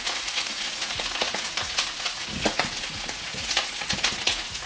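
Butter and oil sizzling in a hot stainless sauté pan on medium to medium-high heat, with asparagus frying in a second pan: a steady hiss with frequent small pops and crackles.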